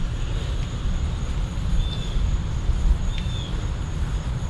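Outdoor background: a steady low rumble, a thin high insect drone and two short bird chirps, about two and three and a half seconds in.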